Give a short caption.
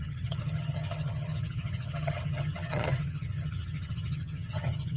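Small diesel engine running steadily, driving an irrigation water pump.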